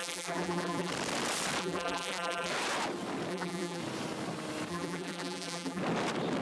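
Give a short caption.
Heavy wind buffeting on the microphone of a moving Honda CBR motorcycle, surging in gusts, with the engine's note faint underneath.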